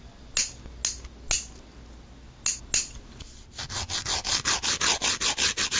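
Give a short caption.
Metal nail clipper cutting fingernails short.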